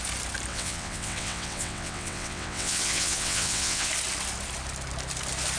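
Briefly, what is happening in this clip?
Engine-driven water pump running steadily, with water splashing and sloshing over it.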